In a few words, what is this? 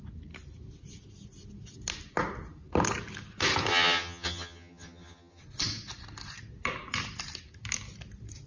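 plastic wrapper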